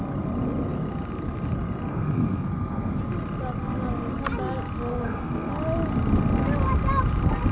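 Low, steady rumble of jet aircraft with a thin steady whine over it, and scattered voices in the background from about halfway through.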